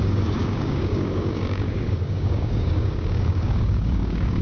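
Piston engines of a propeller airplane taxiing close by, a steady loud low drone.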